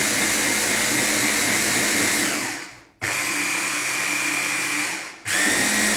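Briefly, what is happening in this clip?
Electric blender with a motor unit mounted on top of the jug, puréeing gazpacho with added water to thin the thick paste.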